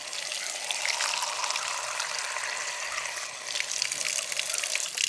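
Water running from an outdoor tap into a plastic cup, a steady splashing stream that cuts off just before the end.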